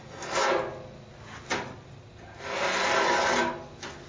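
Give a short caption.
Scraping and knocking as a metal band is worked around a steel water-heater tank to mark a cut line.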